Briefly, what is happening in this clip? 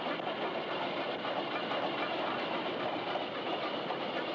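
Sharp Stewart B50-class steam locomotive running with its train, a steady running noise.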